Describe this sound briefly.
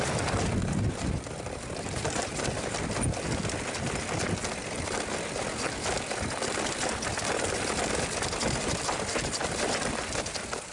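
Mountain bike riding down a rough trail: a steady noisy rumble of tyres, rattling frame and drivetrain with many small knocks, and wind on the camera microphone.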